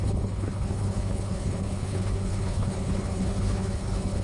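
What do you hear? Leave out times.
DJI Phantom quadcopter's motors and propellers buzzing steadily in flight, heard from the camera carried on the drone, with wind rushing over the microphone.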